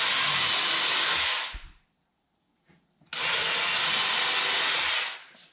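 Cordless drill boring pilot holes into a hardwood table leg: two steady runs of about a second and a half to two seconds each, the second starting about three seconds in. These are the pre-drilled screw holes for surface-mounted connector hardware.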